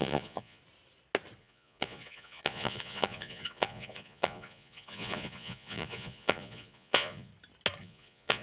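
A steel rebar rod being worked free from broken fired bricks: repeated sharp, irregular knocks of metal and brick, with scraping and brick chunks clinking and shifting between them.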